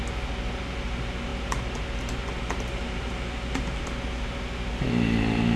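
Typing on a computer keyboard: a handful of faint, scattered keystrokes with pauses between them. Near the end there is a short low hum, about a second long.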